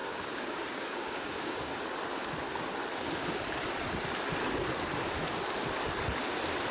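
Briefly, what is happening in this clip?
River water rushing over a shallow rocky riffle as an inflatable boat drifts into it.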